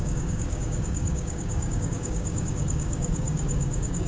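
A high, thin insect trill, like a cricket, pulsing about eight times a second, over a low rumble of handling noise.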